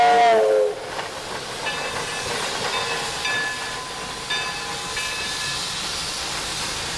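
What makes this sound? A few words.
steam locomotive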